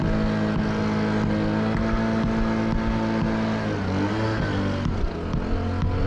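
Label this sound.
engine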